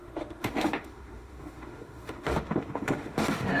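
Handling knocks and clatters as an electric longboard's wooden deck is moved and turned over: a few knocks early and a louder cluster of knocks in the second half.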